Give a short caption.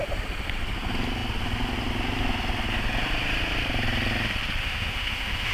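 Quad bike (ATV) engine running and revving as it is ridden through mud toward the microphone.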